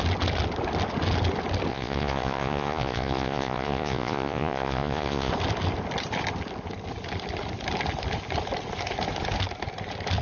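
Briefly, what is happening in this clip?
Specialized Turbo Levo electric mountain bike riding fast down a dirt trail: wind buffeting the microphone over a steady rumble of tyres and frame.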